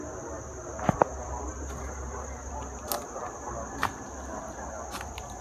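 An insect buzzing in one steady high tone, with footsteps on dry leaf litter and a few sharp clicks and cracks, the loudest a quick pair about a second in.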